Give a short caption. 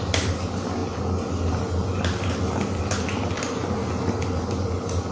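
Soft scattered clicks and rustles of a kitten being play-wrestled by hand, over a steady low hum.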